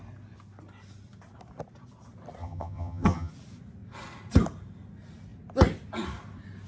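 Three sharp, loud thuds about a second and a quarter apart, impacts of bodies or blows in a wrestling bout, with fainter knocks and scuffling between them.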